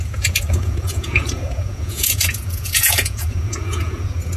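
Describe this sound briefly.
Garlic cloves being broken apart and peeled by hand: short, scattered papery crackles and rustles of the dry skins, over a faint steady low hum.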